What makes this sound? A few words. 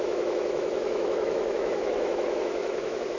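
aircraft engine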